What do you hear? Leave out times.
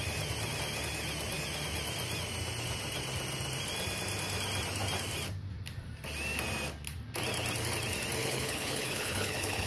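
Steady mechanical whirring of a DIY table saw fence's 3/8-inch threaded-rod fine adjuster turning in its aluminium channel and feeding the fence carriage along.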